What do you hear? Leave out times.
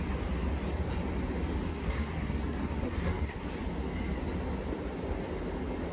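Hankai Tramway streetcar running along the line, heard from inside the car: a steady low rumble of motors and wheels on the rails.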